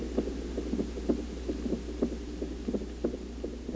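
Outro sound bed: a steady low hum under a quick, uneven series of soft pulses, several a second, slowly fading.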